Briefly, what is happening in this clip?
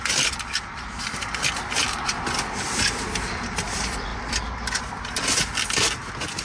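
A box cutter slicing packing tape on a cardboard box, with the tape crackling and the cardboard scraping and rattling as the box is handled: irregular scrapes and sharp clicks, with a few louder bursts.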